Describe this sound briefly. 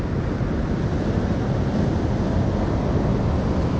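Surf breaking and washing up a sandy beach, a steady rush with wind on the microphone.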